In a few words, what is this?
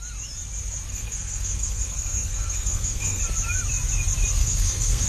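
cricket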